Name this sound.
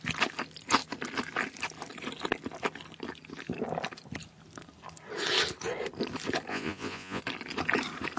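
eating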